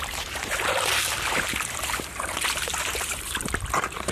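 Feet squelching and splashing through shallow muddy water, an irregular run of wet sloshes and slaps.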